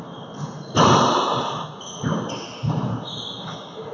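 A rubber handball struck by gloved hands and rebounding off the walls and floor of an enclosed four-wall court. Each hit is a sharp smack followed by an echo, and the loudest comes about a second in. Sneakers squeak on the hardwood floor between the hits.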